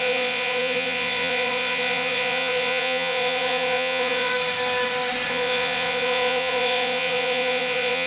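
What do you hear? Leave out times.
CNC router spindle running with a steady, high-pitched whine while its carving bit cuts a relief pattern into a wooden panel, over a rough hiss of cutting.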